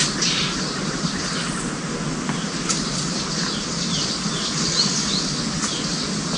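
Woodland ambience: small birds chirping in short, quick falling notes over a steady background hiss, with a few faint clicks.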